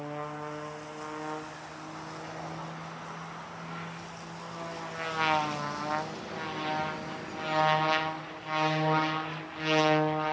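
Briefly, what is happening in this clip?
Propeller engine of an aerobatic plane droning overhead.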